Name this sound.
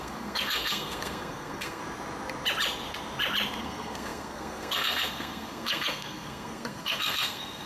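owl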